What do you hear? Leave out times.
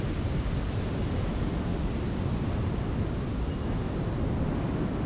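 Rough sea surf breaking continuously on a sandy shore, with wind buffeting the microphone in a steady low rumble.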